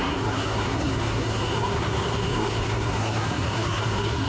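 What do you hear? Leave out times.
Test Track ride vehicle running along its track: a steady low rumble with a faint, slightly wavering whine over it.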